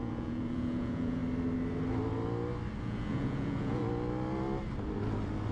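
CF Moto 450NK's parallel-twin engine with 270° crank pulling under hard acceleration, its note climbing in pitch, dropping at an upshift and climbing again, then falling again near the end.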